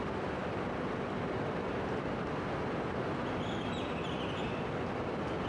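Steady hum and rush of a stationary E926 East-i Shinkansen's onboard equipment at the platform. A few short high chirps come about three and a half seconds in and again near the end.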